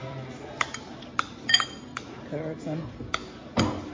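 Cutlery clinking and tapping against dishes: a string of sharp, separate clicks about once a second, one with a short ringing, and a heavier knock near the end.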